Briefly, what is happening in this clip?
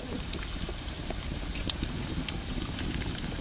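Food frying in hot oil in a wide pan over an open wood fire: a steady sizzle scattered with sharp crackles and pops.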